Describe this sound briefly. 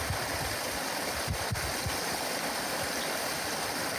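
Small backyard waterfall cascading over rocks into a pond: a steady rush and splash of falling water.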